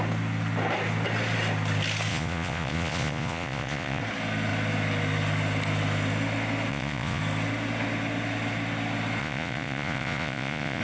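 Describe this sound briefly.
New Holland skid steer loader's diesel engine running steadily under load as it pushes a fallen tree.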